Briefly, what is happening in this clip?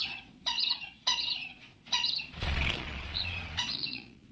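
A pair of Goldie's lorikeets making short, repeated squawking chirps while playing, some calls rising in pitch.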